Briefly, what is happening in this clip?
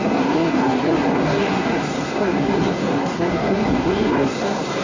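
New York City Subway R68 train moving along the platform in an underground station: a steady loud rumble and rattle of wheels on rail.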